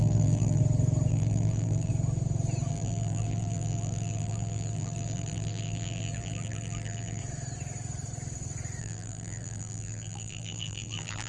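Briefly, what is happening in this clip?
A passing vehicle's engine.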